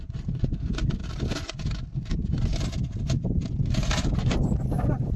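Steel chain links clinking and rattling against an aluminium bowl as the chain is handled, with a couple of louder clinks about four seconds in and near the end, over a low wind rumble on the microphone.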